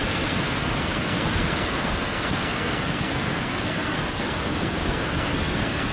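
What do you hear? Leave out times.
Rushing noise of heavy surf breaking and washing over rocks.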